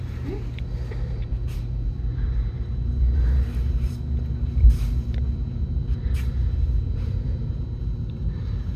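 A steady low room rumble, with faint rustles of a fabric costume piece being fitted and fastened on a person and one dull thump about four and a half seconds in.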